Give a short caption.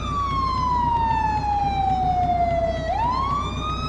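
Fire truck siren in wail mode.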